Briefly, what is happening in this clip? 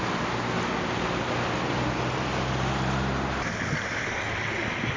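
Heavy rain and fast-running floodwater making a steady, dense rush of water noise that shifts in tone a few times.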